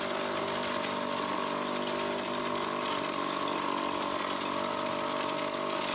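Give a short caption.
Homemade wooden corn sheller running steadily under power while shelling corn.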